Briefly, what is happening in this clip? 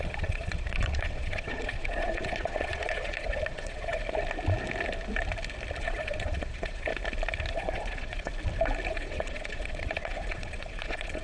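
Underwater ambience heard through a submerged camera: a steady muffled water rush with a low rumble and scattered faint clicks and crackles.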